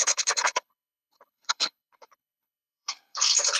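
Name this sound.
ratchet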